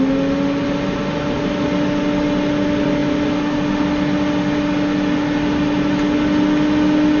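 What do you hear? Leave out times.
Parweld XTM 211Di MIG welder whirring as a motor inside it spins up.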